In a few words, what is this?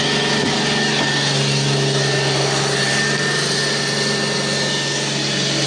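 machine hum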